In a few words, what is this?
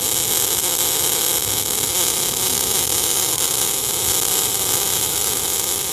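welding arc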